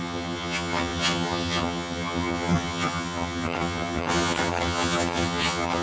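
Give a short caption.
A person chewing and biting food close to the microphone, with many short, sharp clicks of metal chopsticks against dishes.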